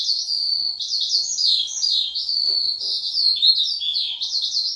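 Songbird singing: a continuous run of high, fast chirps and trills.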